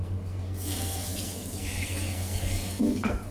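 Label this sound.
pouring water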